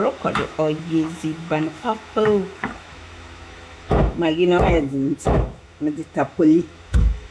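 Wooden pestle pounding in a wooden mortar on a stone counter: four heavy thuds in the second half, a little under a second apart and then after a longer gap.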